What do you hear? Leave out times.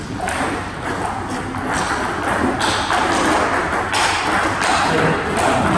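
Table tennis balls clicking and bouncing in irregular, scattered ticks.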